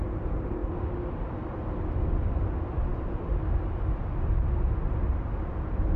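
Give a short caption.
Boeing 747 taxiing with its four jet engines at idle: a steady rumble with a faint even hum above it, swelling and easing a little.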